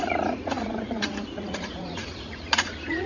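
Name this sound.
hoe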